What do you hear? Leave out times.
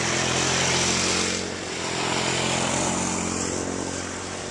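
Small youth quad bike engines running as riders circle a dirt track. The engine note shifts in pitch with throttle, and the sound swells and fades several times as the quads pass close and move away.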